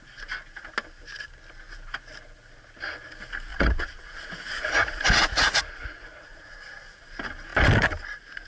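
Irregular knocks, scrapes and rustling of dry grass around an overturned Yamaha Grizzly ATV being handled, with clusters of louder clattering thumps about three and a half, five and eight seconds in.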